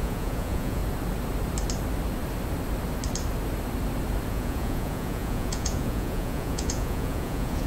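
Computer mouse clicking five times, a second or two apart, each click a quick double tick, over a steady low room hum.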